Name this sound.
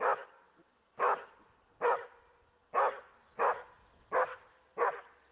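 dog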